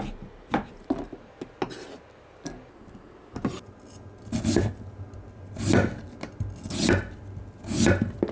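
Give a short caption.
Kitchen knife chopping on a wooden cutting board: first through tomato.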